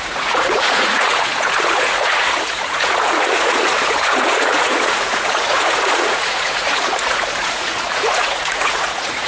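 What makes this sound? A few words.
waves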